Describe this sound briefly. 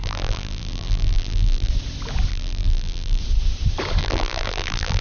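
A hooked fish splashing at the surface as it is reeled to the boat.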